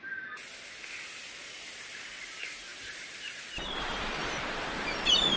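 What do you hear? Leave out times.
Edited run of bird sounds.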